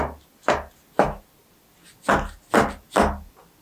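Paper baking cups filled with cocoa muffin batter tapped down on the table to knock out air bubbles. Six short knocks come in two sets of three.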